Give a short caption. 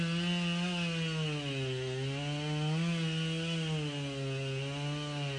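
Husqvarna 572 XP two-stroke chainsaw with a long bar: a few quick throttle blips.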